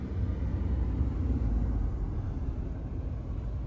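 Low rumble of a car driving along a snow-covered street, a little louder through the middle and easing off.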